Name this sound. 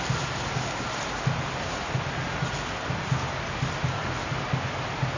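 footsteps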